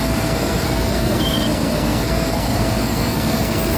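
Steady engine noise from vehicles, a low even rumble with a constant mid-pitched whine running through it.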